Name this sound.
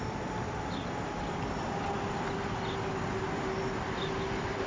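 motor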